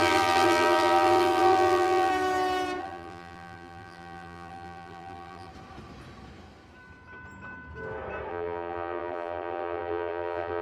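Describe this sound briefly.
Norfolk Southern diesel locomotive air horn sounding the grade-crossing signal: two long blasts, a short one and a long one.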